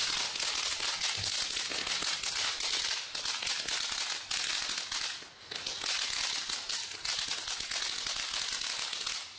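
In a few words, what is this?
firework fountain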